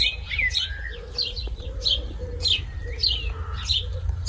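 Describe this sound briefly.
Small birds chirping in a quick, irregular run of short falling chirps.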